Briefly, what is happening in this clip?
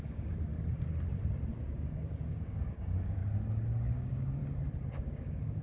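A motor vehicle's engine running close by on the street.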